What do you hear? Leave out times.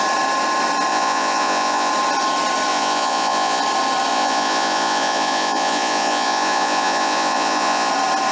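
Lathe running steadily at full speed while a turning tool cuts down an Alumilite resin pen blank, a constant whine over a hiss.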